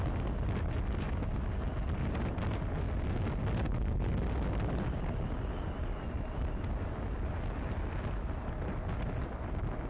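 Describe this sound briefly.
Honda motorcycle accelerating.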